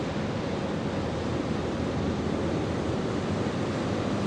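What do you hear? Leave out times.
A Red Funnel high-speed catamaran passing close by: a steady rush of water and wind with a low engine drone underneath, growing gradually louder.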